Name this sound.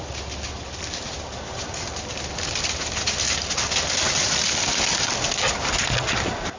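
footsteps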